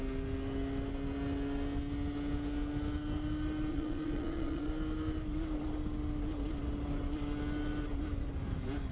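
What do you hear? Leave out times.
Rieju MRT 50's two-stroke 50 cc engine running on the move, with wind noise on the microphone.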